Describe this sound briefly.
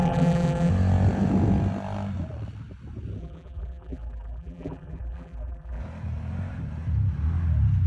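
ATV and side-by-side buggy engines running and revving.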